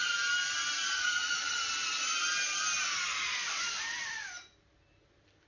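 DJI Avata FPV drone's ducted propellers whining at a high pitch with several tones at once. The pitch sags slightly, then glides down as the motors spin down and stop about four seconds in.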